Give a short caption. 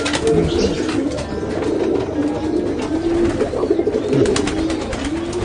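A flock of domestic pigeons cooing: many overlapping coos, each a short rise and fall in pitch, with scattered sharp clicks throughout.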